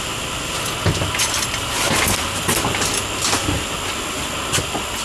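Footsteps and light knocks inside a camper, a cluster of soft thumps and clicks from about a second and a half to three and a half seconds in, with a few lighter taps later, over a faint steady hiss.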